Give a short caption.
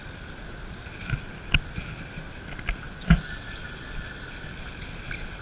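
Riding noise of a recumbent trike rolling on an asphalt trail.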